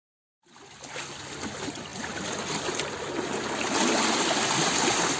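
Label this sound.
water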